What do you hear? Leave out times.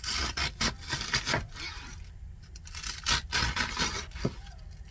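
Chef's knife cutting through a head of iceberg lettuce on a plastic cutting board: crisp crunching cuts in uneven groups, with the blade now and then knocking sharply on the board, over a steady low hum.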